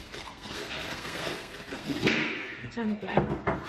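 Crumpled brown wrapping paper crinkling and rustling as it is pulled off a drinking glass, with a louder crinkle about two seconds in.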